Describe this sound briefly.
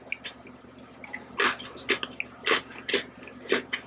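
Close-up wet mouth sounds of eating ice cream off a spoon.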